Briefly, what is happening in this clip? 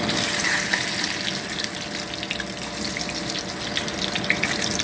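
Floured tilapia fillets frying in hot oil in a stainless steel pan: a steady sizzling hiss with small crackles.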